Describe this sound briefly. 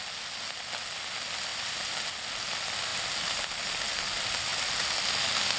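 Flaked trout frying in a pan.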